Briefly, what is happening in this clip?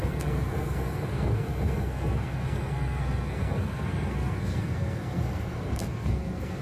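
AT-400 diesel railcar running and rolling over the station's pointwork, heard from inside the car: a steady low engine and running rumble with occasional sharp wheel clicks over rail joints and switches.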